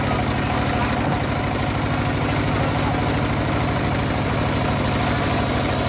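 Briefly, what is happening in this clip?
Stationary single-cylinder diesel engine running steadily, driving a homemade circular saw that is cutting through a teak log.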